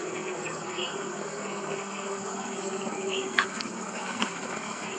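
Steady high-pitched drone of insects such as cicadas or crickets, with scattered short chirps. A faint low engine hum fades in the first half as the motor scooter moves away, and two sharp clicks come about two-thirds of the way through.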